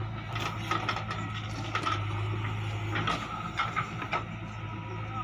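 A JCB 3DX backhoe loader's diesel engine runs steadily alongside an idling tractor, with a thin steady whine. Over this come irregular sharp knocks and clunks from the backhoe working its bucket in the dirt, several in quick succession through the middle of the stretch.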